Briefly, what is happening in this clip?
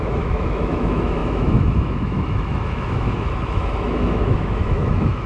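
Wind rumbling on the microphone over a steady engine hum, as of passing vehicles or boats.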